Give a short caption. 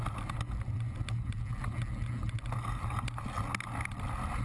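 Steady wind rumble and rattle on a camera riding on a cyclocross bike at race speed over dirt and sand, with jolts from the rough ground.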